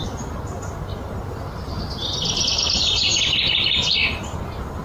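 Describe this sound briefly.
Birds chirping and insects buzzing.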